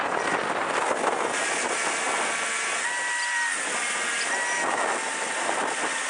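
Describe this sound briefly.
Mobile crane machinery running: a steady hiss with a thin whining tone that sets in and drops out several times.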